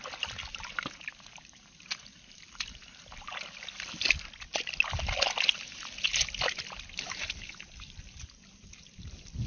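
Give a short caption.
Bare hands digging into and pulling apart waterlogged mud and straw stubble: irregular wet squelching, sloshing and trickling of muddy water, with a few dull thuds.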